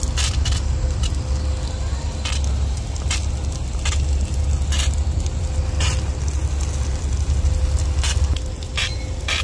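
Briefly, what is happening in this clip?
Water from a garden hose spraying and pattering onto leafy plants and soil, a steady hiss with a low rumble beneath it. Sharp clicks come at irregular moments all through it.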